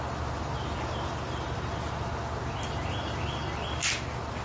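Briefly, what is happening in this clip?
Steady low hum of a quiet workshop.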